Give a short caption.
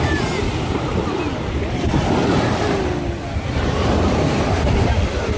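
Sea surf breaking and washing over the shore in the shallows.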